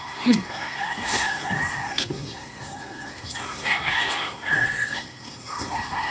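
Roosters crowing, several drawn-out crows one after another at different pitches.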